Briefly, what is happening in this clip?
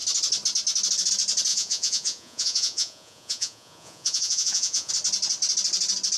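Eurasian tree sparrows chirping busily.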